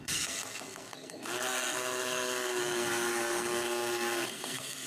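Corded electric rotary hammer drill running steadily for about three seconds, boring into the brick and mortar wall, then stopping abruptly. It is preceded by about a second of loud clattering.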